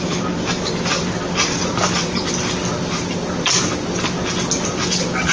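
Close-miked chewing and lip-smacking of salad, many small wet mouth clicks, with one sharper click about three and a half seconds in. A low steady hum runs underneath.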